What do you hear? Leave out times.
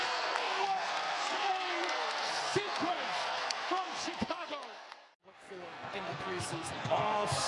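Basketball game court sound: crowd noise in the arena, with sneakers squeaking on the hardwood floor and a ball bouncing.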